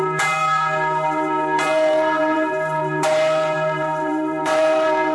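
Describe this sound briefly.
Storkyrkan's swinging bronze church bells ringing loudly, heard from inside the bell tower.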